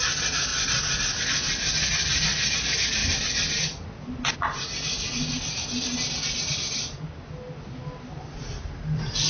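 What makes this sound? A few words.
water tap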